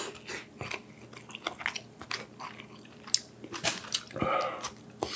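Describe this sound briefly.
Close-up chewing of a mouthful of pho: soft, wet mouth clicks throughout, with a few louder bursts of noise now and then.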